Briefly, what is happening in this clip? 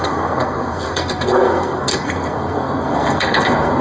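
Irregular light clicks and taps of hand tools and metal parts being handled at a car's front wheel hub, some in quick clusters, over a low steady hum.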